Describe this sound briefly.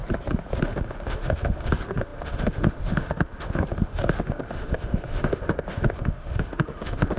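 Footsteps in dry sand at a steady walking pace, close to the microphone: a continuous run of short, scuffing steps.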